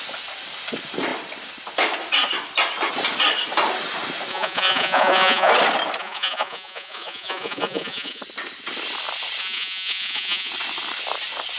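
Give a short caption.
Ruston Proctor steam traction engine under way.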